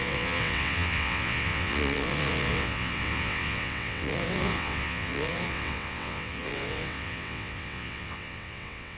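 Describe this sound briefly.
A 125 cc two-stroke enduro motorcycle engine riding a trail: it revs up and eases off again and again in short bursts.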